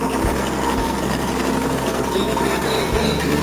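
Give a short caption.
Clay brick making machine running steadily with a constant low hum, with a few light knocks.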